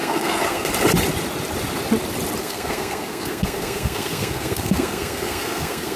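Shallow, rocky river running steadily over stones, with a few short low thumps, the loudest about half a second in.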